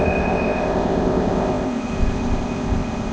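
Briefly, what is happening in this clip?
80 W CO2 laser cutter switched on and humming steadily.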